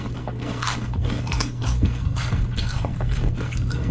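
Cheetos corn snacks being bitten and chewed close to the microphone: a rapid series of crisp crunches.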